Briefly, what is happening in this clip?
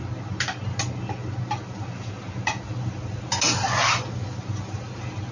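Kitchen tongs tapping and scraping against a wok as noodles are tossed.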